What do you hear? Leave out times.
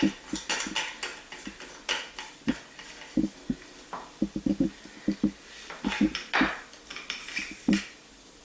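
Irregular clicks, knocks and light rattles of a metal detector's parts being handled and fitted together: the shaft being set onto the round search coil and its sections worked into place by hand.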